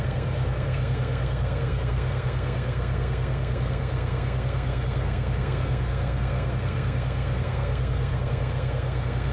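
Steady low hum with an even background hiss and no distinct events: room tone.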